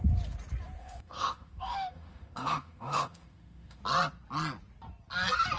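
Geese honking: about eight short, harsh calls, mostly in pairs, starting about half a second in. A low thump sounds right at the start.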